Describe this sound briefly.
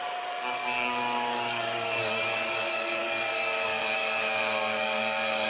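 Cordless 4-inch angle grinder with a cutoff wheel running and cutting through the plastic bumper cover: a steady motor whine.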